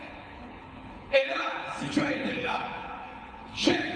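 A man preaching through a handheld microphone, with two sharp loud bursts, about a second in and near the end.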